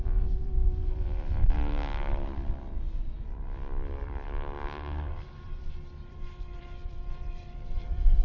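Electric SAB Goblin Kraken 580 RC helicopter in flight, its main rotor blades and motor giving a loud pitched buzz and whine. The pitch bends up and down in the middle as it swings through manoeuvres, then settles into a steadier drone for the last few seconds.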